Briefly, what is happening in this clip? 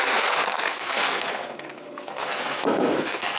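Plastic shopping bags and wrapping paper crinkling and rustling as they are pulled off a ceramic cookie jar by hand.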